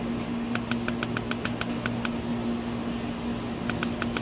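Handheld AutoLink AL329 OBD2 scan tool giving short high beeps as its scroll button is pressed repeatedly through the live data list, about six a second. One quick run, a pause, then another run near the end, over a steady low hum.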